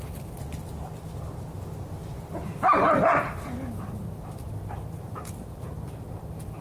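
A dog gives a short run of quick barks about two and a half seconds in, play barks during a chase with another dog.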